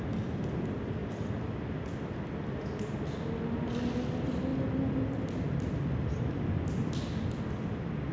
Tallinn Linnahall
melting snow, water dropping from ceiling at Linnahall, the more and more abandoned former town hall of Tallinn